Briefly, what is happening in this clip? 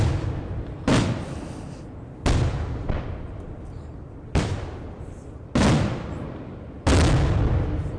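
Aerial firework shells bursting.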